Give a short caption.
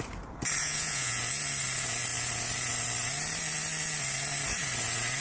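LRP ZR.30 nitro engine in an HPI Savage RC monster truck being started: a few clicks and knocks.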